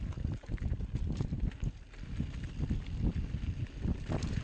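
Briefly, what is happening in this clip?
Mountain bike rolling downhill on a dirt trail at speed: wind rumbling on the microphone over tyre noise, with frequent sharp rattles and knocks from the bike jolting over bumps.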